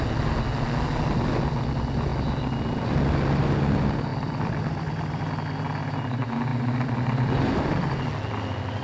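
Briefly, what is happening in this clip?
Tarot 680 Pro hexacopter's brushless motors and propellers humming in flight: a steady low hum with wavering overtones as the motor speeds shift.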